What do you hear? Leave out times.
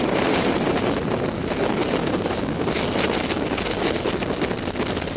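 Can-Am ATV's V-twin engine running steadily, with wind on the microphone.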